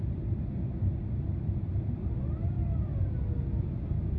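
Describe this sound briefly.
Cabin noise inside a Boeing 767-300ER in flight: a steady low rumble of engines and airflow with a constant hum.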